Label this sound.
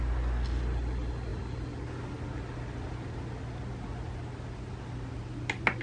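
spoon in mug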